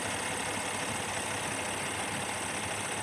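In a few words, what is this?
diesel engine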